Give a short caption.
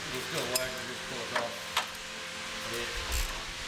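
A ratchet wrench clicking, with metal tools knocking and clinking irregularly, as a bolt on a vehicle's rear suspension is worked.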